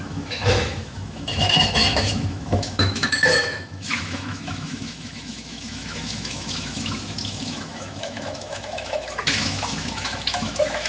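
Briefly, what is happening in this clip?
Water running from a tap into a sink, with sharp knocks and clatters now and then.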